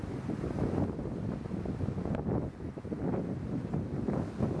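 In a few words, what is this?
wind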